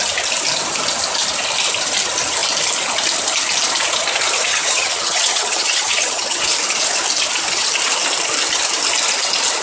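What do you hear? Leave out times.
Heavy thunderstorm rain pouring down in a steady, dense hiss, with many small drop splashes close by.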